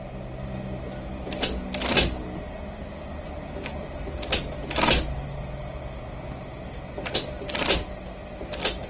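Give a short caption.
Union Special 35800 feed-off-the-arm chainstitch machine sewing a denim seam slowly, in short clattering bursts of a few stitches at a time, about fifteen of them at uneven gaps, over the steady hum of its running motor.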